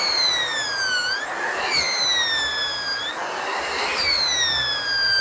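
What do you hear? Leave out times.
570-watt electric drill, its motor rewound with copper wire, boring into a block of wood with a 10 mm bit.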